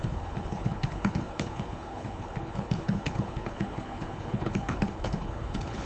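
Typing on a computer keyboard: faint, irregular key clicks in quick runs.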